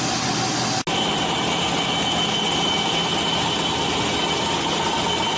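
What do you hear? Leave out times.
Machinery in a welding-electrode factory running steadily.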